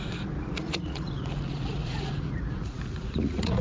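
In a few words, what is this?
fishing reel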